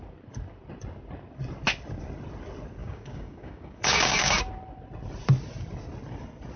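Canon EOS-1 film SLR with Power Drive Booster E1 firing: a sharp click about one and a half seconds in, then a loud burst of shutter and motor-driven film advance lasting about half a second, and a further single click a second later.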